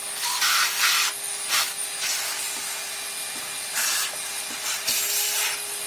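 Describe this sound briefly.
Hoover PurePower Enigma cylinder vacuum cleaner's motor running with a steady hum and a high whine.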